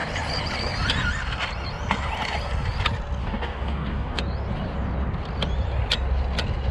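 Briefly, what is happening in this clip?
Brushless electric RC short-course trucks (Traxxas Slash 2WD VXL) running laps on a dirt track, with motor and tyre noise and scattered sharp clicks, over a steady low rumble.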